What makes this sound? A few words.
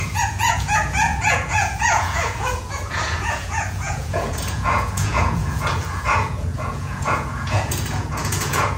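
puppy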